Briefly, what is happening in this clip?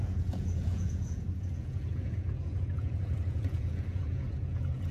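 Hot rod speedboat's engine running at speed.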